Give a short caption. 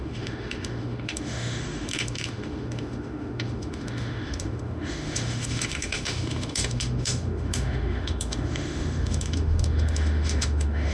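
Hands handling vinyl transfer tape and its paper backing and moving a plastic squeegee and an acrylic bottle about on a glass craft mat: scattered light taps, clicks and crinkles at an irregular pace.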